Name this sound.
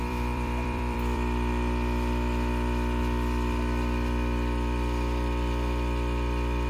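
espresso machine pump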